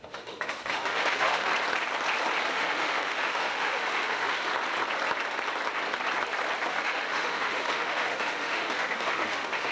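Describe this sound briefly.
Audience applauding.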